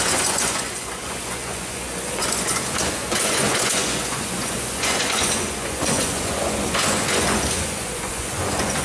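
Kobelco hydraulic excavator's diesel engine running steadily while its bucket digs and scrapes through sand and stones, giving repeated gritty scraping crunches every second or two.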